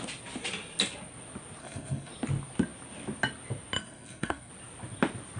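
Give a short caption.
Eating utensils clinking and tapping on ceramic plates and a glass serving bowl during a meal: scattered, irregular light strikes, a few with a short ringing ping.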